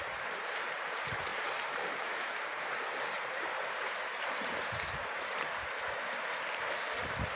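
Shallow river rushing steadily over rocks, with a few brief low bumps of wind on the microphone.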